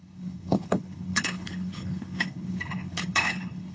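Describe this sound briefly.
Kitchen knife chopping on a round wooden chopping board: spaced strokes slicing an onion.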